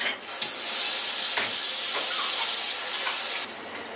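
Water running hard into a kitchen sink, a steady hiss that starts about half a second in and cuts off suddenly near the end. A few light knocks sound through it.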